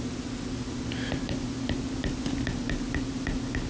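Stylus clicking and tapping on a tablet screen during handwriting: a quick run of about ten sharp clicks, roughly three or four a second, over a low steady hum.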